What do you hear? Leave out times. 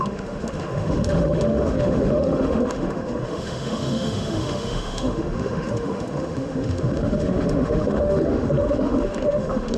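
Scuba diver breathing through a regulator underwater.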